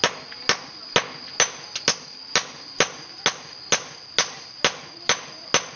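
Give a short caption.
Hand forging.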